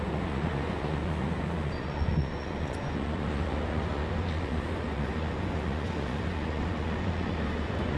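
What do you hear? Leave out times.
A large engine running steadily, a low even hum.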